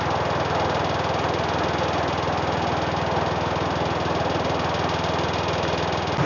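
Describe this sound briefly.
Narrowboat's diesel engine running steadily at low revs.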